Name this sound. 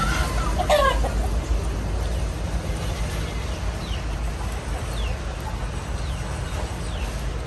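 rooster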